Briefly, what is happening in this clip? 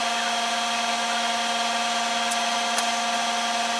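A steady machine-like hum with a high whine, holding several fixed pitches at constant loudness throughout.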